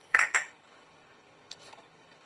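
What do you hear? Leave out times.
A bowl knocking and scraping against the rim of a glass blender jar as chopped fruit is tipped in.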